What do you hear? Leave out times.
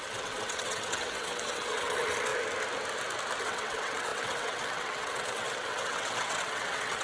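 O gauge model trains running on the layout's track.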